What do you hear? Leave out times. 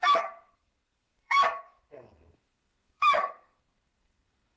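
Dogs barking. First a short run of quick barks.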